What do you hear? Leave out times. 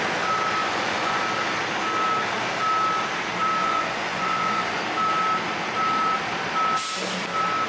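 NJ Transit highway coach backing out of its bay.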